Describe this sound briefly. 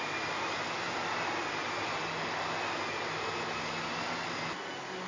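Vacuum cleaner running steadily: a whining motor over a rush of air through the hose and wand.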